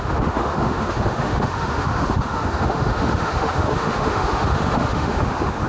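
Motorcycle engine running at low riding speed on a gravel road, with wind buffeting the microphone in irregular low gusts.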